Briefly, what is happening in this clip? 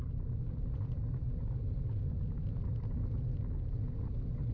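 Wind buffeting the microphone of a camera on a moving road bike, a loud steady low rumble mixed with tyre noise on asphalt.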